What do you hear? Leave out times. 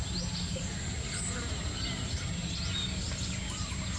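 Small birds chirping over and over with short, rising calls, above a steady low rumble.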